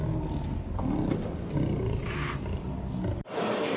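Muffled low rumble and murmur of onlookers around a pool table, with a sharp click about a second in.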